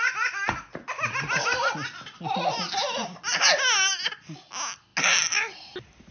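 A baby laughing in repeated bursts of giggles, stopping about a second before the end.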